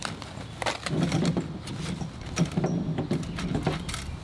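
Folded aluminum table frame clinking and rattling as it is pulled out of its canvas carry bag: many short metallic clicks and knocks over a low steady hum.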